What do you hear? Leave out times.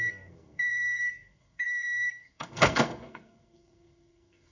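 Microwave oven hum winding down.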